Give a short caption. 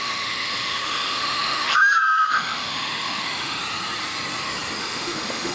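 Exmoor-built 0-4-2T narrow-gauge steam locomotive approaching and passing with its passenger train.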